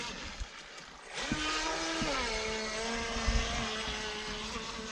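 Radio-controlled speedboat's motor whining as the boat runs across the water. The whine and its hiss come up about one and a half seconds in, the pitch drops a step a little after two seconds, then holds steady.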